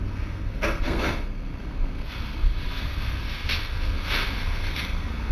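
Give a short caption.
Steady low hum from a home security camera's microphone, with a few brief soft knocks and rustles as a cat climbs up onto a fireplace mantel hung with Christmas stockings.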